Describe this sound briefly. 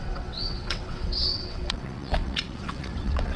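Birds chirping in short, high notes, with a few sharp clicks and knocks and a low rumble underneath.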